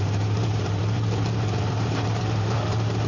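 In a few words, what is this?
race car engine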